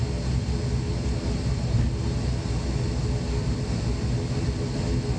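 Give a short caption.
ATR 72-600's Pratt & Whitney Canada PW127-series turboprop engine and propeller running steadily, a low, even drone with a propeller hum, heard from inside the passenger cabin.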